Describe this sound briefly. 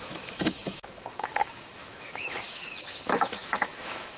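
Steady, high-pitched insect drone of crickets, with a few scattered clicks and knocks of handling.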